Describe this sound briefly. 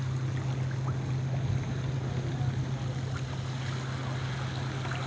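Vehicle wading through floodwater: a steady rush and slosh of water, with a steady low hum underneath.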